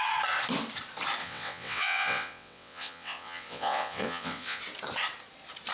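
Boston terrier puppy barking in high-pitched yaps: two loud barks, one at the start and one about two seconds in, then several quieter ones.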